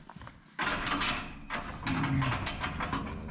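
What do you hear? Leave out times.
Steel livestock chute and gates clattering and banging as a cow is loaded into a maternity chute and the gate is worked.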